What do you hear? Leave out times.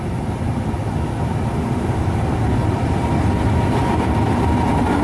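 Electric-hauled regional passenger train coming into the station along the platform: the rumble of wheels on rail swells steadily as it approaches.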